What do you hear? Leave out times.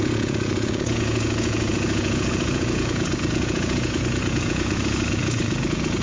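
Dirt bike engine running under way, heard from the rider's seat, its pitch rising and falling with the throttle.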